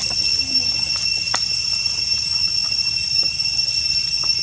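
Insects buzzing in a steady, high-pitched drone at several pitches, with one sharp click about one and a half seconds in.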